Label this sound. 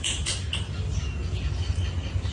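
monkey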